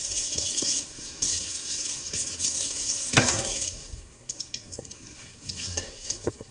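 Kitchen mixer tap running into a stainless steel sink as something is rinsed under the stream. The water stops about three and a half seconds in, followed by scattered light clicks and knocks.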